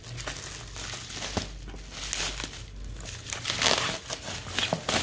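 Plastic shrink-wrap and bubble wrap crinkling and crackling irregularly as scissors cut it away from a cardboard box.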